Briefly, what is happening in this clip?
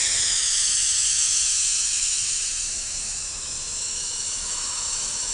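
Cannon brand Mammoth Smoke blue smoke firework burning, a steady hiss as the smoke jets out of the tube.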